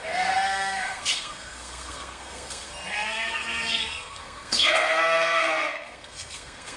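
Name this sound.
livestock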